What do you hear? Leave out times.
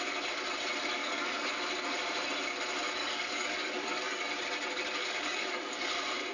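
4x4 mud truck's engine running as the truck drives, heard from inside its caged cab.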